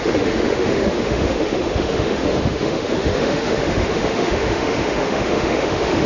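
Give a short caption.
Steady wash of ocean surf breaking on a sandy beach, with an irregular low rumble of wind on the microphone.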